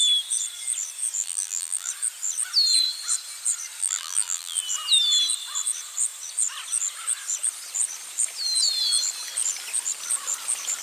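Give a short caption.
Outdoor nature ambience.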